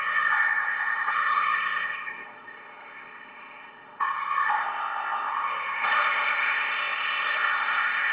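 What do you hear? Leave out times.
Two-tone sirens of passing fire engines, several sounding at once, each switching back and forth between two steady pitches. The sound drops away briefly a few times between trucks.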